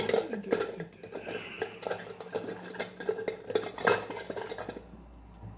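Small metal lockpicking tools and padlock parts clinking and rattling against each other in quick, irregular clicks, stopping about five seconds in.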